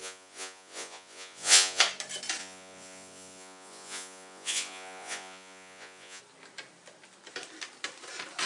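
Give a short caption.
Noctua case fans and a liquid-cooling radiator being handled and set down on a hard tabletop: irregular clicks, taps and clattering knocks.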